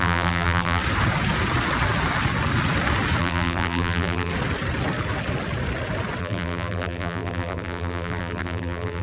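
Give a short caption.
Motorcycle underway on the road: engine running with the rush of wind over the bike.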